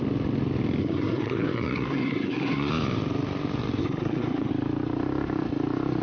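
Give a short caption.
Mini bike engine running under changing throttle as the bike rides a rough, rocky trail, with frequent clattering knocks from the bike over the rocks.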